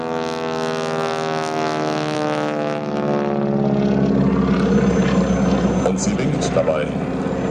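Boeing Stearman biplane's radial engine and propeller droning as the plane flies its display, a steady many-toned drone whose pitch wavers slightly. It grows a little louder and rougher about halfway through.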